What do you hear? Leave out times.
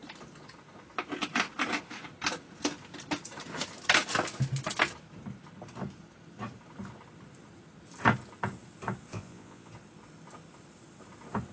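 Scattered light clicks and knocks of small objects being handled.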